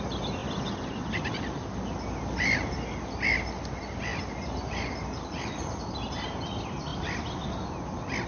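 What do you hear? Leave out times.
Outdoor ambience.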